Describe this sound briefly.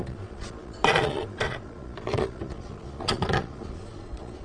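Handling a plastic bottle and a rusty hammer on a wooden bench.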